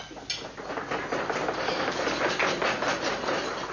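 An audience knocking on tables all at once, a dense patter of many overlapping knocks that swells after about a second and thins out near the end: a show-of-hands vote done by knocking.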